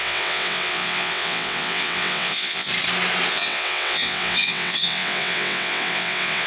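About eight sharp, ringing clinks come in quick, uneven succession from about two and a half seconds to five seconds in. They sit over a steady low hum.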